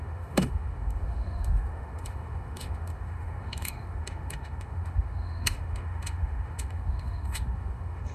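Irregular small metallic clicks and rattles from a hand-held manual staple gun being fiddled with, its parts being worked by hand rather than fired, over a low steady rumble.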